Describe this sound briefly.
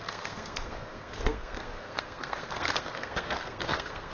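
Crinkling and rustling of a clear plastic stationery-kit pouch being opened and handled, with many light clicks and taps as the items are taken out and set down on the floor.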